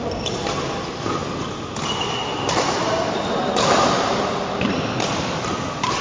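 Badminton rackets striking a shuttlecock back and forth in a rally, a series of sharp hits about once a second, with brief squeaks of court shoes in between.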